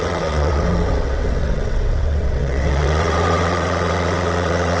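Bobcat T66 compact track loader's diesel engine running at a raised idle, set higher by remote. Its note shifts briefly between about one and three seconds in, then holds steady.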